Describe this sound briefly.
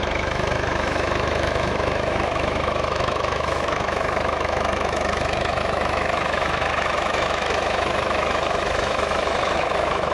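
US Coast Guard HH-65 Dolphin helicopter hovering overhead: a steady rotor and turbine drone.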